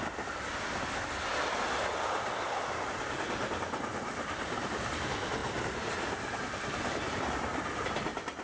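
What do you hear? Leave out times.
Electric locomotive and a long train of container wagons passing.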